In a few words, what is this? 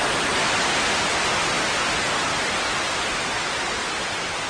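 static noise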